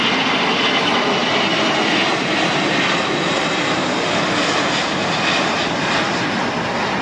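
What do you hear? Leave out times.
Korean Air Airbus A380's four jet engines at takeoff thrust, a steady roar as the super-heavy jet lifts off and climbs out.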